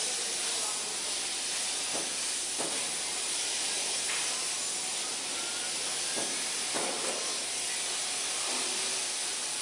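Steady hiss of workshop machinery noise, with a few short knocks and clicks.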